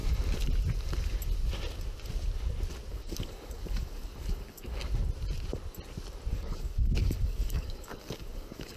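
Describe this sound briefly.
Footsteps of a hiker walking on a narrow stony hill path, with a low, uneven rumble on the microphone throughout.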